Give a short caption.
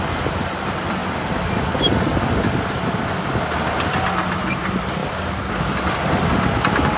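Heavy diesel construction machinery running steadily, a low engine hum with scattered knocks and rattles.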